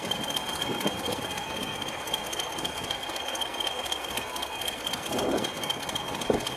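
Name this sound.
diesel train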